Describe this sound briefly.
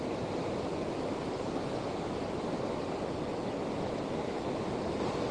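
Surf breaking on a rocky shore: a steady, unbroken wash of ocean waves.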